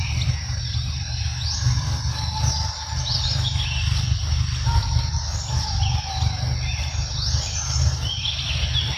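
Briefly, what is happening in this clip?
Outdoor woodland ambience: birds chirping on and off over a steady high insect drone, with a continuous low rumble underneath that is the loudest part.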